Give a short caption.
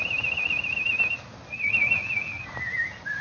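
A man whistling a tune: four warbling held notes stepping downward in pitch.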